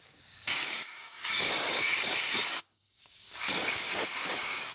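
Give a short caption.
Compressed-air blow gun firing repeated blasts into the glow plug wells of a diesel cylinder head, clearing out sand and dust before the glow plugs are removed.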